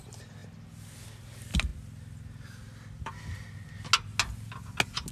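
Sharp metallic clicks of a grease gun's coupler being worked onto a wheel-bearing grease zerk: one loud click a little after a second in, then a run of quicker clicks near the end. A steady low hum underneath.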